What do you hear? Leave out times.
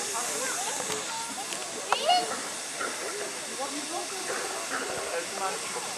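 Small industrial tank steam locomotive standing and hissing steam steadily, with a few short knocks and murmured voices over it.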